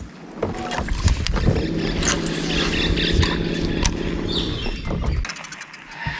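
Boat's electric trolling motor running with a steady hum for a few seconds, then cutting off abruptly, with two sharp clicks, the louder about three and a half seconds in.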